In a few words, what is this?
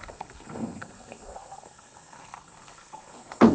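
canoe paddle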